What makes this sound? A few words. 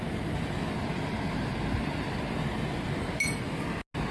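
glass container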